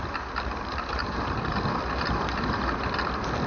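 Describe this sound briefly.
Riding a 2020 Trek Dual Sport 4 hybrid bicycle.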